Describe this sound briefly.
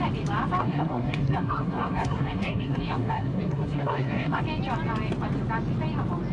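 Steady in-flight cabin drone of an Airbus A340-300, engine and airflow noise, with a voice talking continuously over it.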